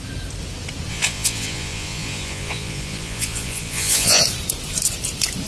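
Hands working fish out of a cast net: scattered small clicks and rustles of the net and fish, with one sharp click about a second in and a busier run of clicks and rustles from about halfway.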